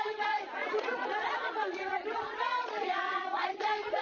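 A group of women singing together in chorus, their voices overlapping, with chatter mixed in.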